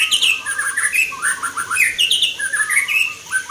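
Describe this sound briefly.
Many zebra doves (perkutut) singing at once: a steady run of short cooing notes.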